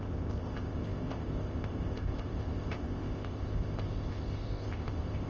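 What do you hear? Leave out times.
Outdoor city traffic sound.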